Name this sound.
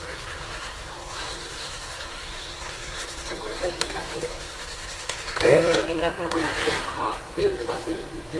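room tone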